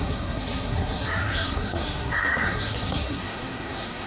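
Crows cawing faintly, two calls about a second apart, over a low steady background hum.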